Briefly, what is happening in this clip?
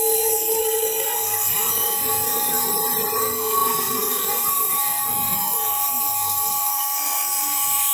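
A paper pulp egg tray forming machine running, with a steady high-pitched whine throughout.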